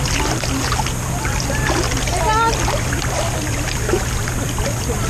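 Small waves lapping and trickling against shoreline rocks, with scattered faint clicks and a brief pitched sound about two and a half seconds in.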